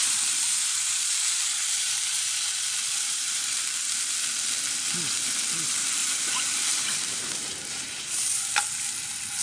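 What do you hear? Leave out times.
Food sizzling hard in a frying pan, a dense steady hiss with a few light crackles.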